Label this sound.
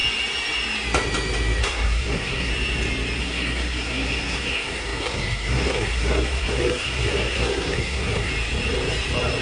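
hand mixer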